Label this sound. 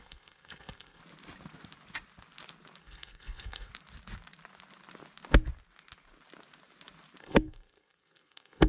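campfire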